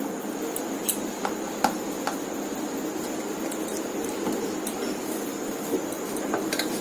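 A few light clicks and taps on a steel plate as cornflour is tipped from its box and fingers begin working it into chhana, over a steady background hiss.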